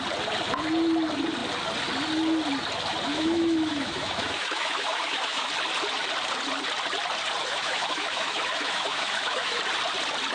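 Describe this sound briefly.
Water running and splashing steadily from a bamboo pipe into a basin.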